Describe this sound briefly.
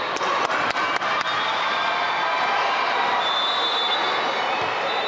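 Loud, continuous din of a volleyball match in a large sports hall: crowd chatter and shouting throughout, with short high squeaks scattered through it and occasional sharp thumps of the ball being struck.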